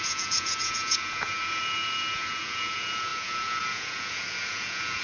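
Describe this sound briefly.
Baldor electric motors of 75 hp pumps running, a steady machinery hum with a constant high whine.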